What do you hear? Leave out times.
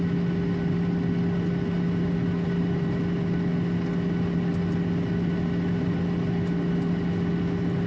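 Jet airliner cabin drone in flight, heard from a window seat over the wing: turbofan engine and airflow noise as a steady low hum.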